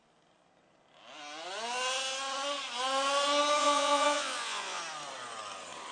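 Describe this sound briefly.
Zenoah G320 32cc two-stroke engine with a V2 Dominator tuned pipe, in an HPI Baja SS 1/5-scale RC buggy, revving hard and easing off in four bursts of throttle, the pitch climbing and falling each time. The owner says it was running slightly lean on the high-speed needle.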